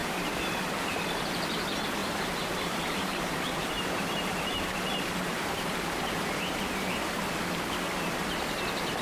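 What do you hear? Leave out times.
Nature-sound bed.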